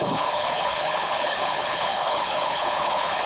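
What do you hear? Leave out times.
Large log band saw running, its blade cutting lengthwise through a tree trunk.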